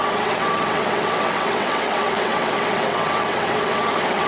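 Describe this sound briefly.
Vehicle engines idling under a loud, steady background noise.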